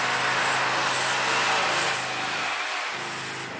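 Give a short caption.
Motorized sprayer pump running while termiticide hisses out of a long spray lance.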